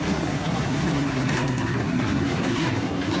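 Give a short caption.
Heavy diesel road-construction machinery running steadily with a low engine drone.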